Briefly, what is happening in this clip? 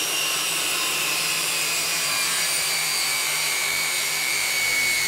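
Bench-mounted table saw with a circular blade ripping a thin strip of wood, running loud with a high whine.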